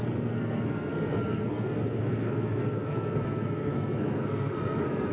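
Cabin noise of an ATR 72 turboprop climbing after takeoff: a steady low propeller drone over the engines' rumble, with a faint high whine that slowly falls in pitch.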